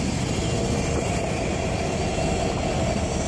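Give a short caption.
Diesel-hauled freight train passing close by.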